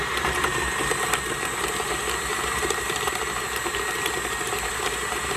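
Electric stand mixer motor running at a steady speed with a constant whine, its flat paddle beater creaming butter in a stainless steel bowl.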